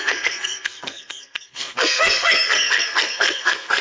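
Rapid high-pitched laughter, a run of short 'hee-hee' bursts about five a second. It fades and breaks off briefly, then starts up again louder about two seconds in.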